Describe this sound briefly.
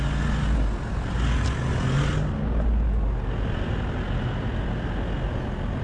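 Toyota 79 series Land Cruiser running on a 4x4 track: a steady engine rumble with tyre and body noise.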